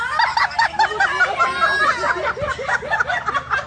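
A group of people laughing and calling out over one another.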